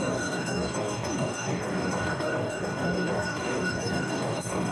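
Awa Odori festival band playing: taiko drums beaten in a fast, dense rhythm under a held, high ringing tone that stops near the end.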